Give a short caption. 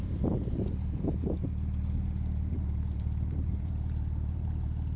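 Car engine idling with a steady low hum.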